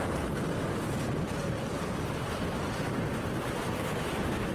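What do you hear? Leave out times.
Empty railroad tank cars rolling past, with the steady rumble and rush of steel wheels on the rails.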